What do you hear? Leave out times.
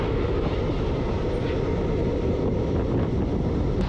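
Rush and rattle of trains passing close on the next track while the train is moving: passenger coaches.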